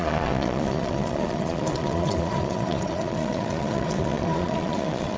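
Gear-cutting machine running steadily as it cuts the teeth of a large spur gear: a continuous mechanical hum with a faint steady tone and light, irregular clicking.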